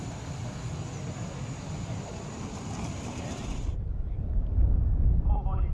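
Outdoor ambience with a steady thin high-pitched whine and faint distant voices. About three and a half seconds in, the sound cuts abruptly to a louder low rumble of wind buffeting the microphone.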